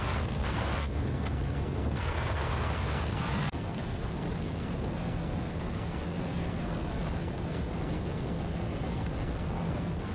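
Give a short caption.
Motorcycle running at high speed, its engine hum buried under heavy wind rush on the microphone.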